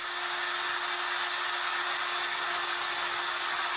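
DeWalt 18-volt cordless drill running at one steady speed, drilling a mounting hole in a metal gate post: an even whirring hiss with a constant hum that never changes pitch.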